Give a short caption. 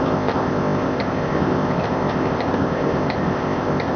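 Steady engine and road noise of a truck cruising along the highway, heard from inside the cab.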